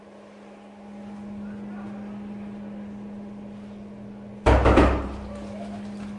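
A door banging once, sudden and loud, about four and a half seconds in, over a steady low hum.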